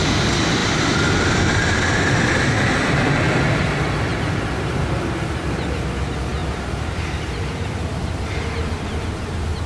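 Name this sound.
suspension railway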